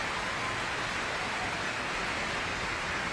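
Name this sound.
crowd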